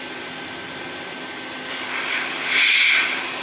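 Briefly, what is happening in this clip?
Hot air rework station blowing at 440 degrees and 120 litres a minute onto a laptop motherboard chip to melt it free.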